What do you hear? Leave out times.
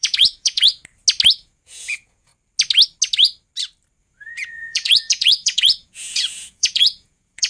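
Bar-winged prinia (ciblek) singing vigorously: loud bursts of rapid, sharp, high chirps with short pauses between them. Now and then a short, level whistle sounds lower in pitch.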